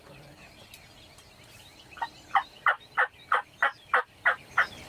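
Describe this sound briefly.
Wild turkey yelping.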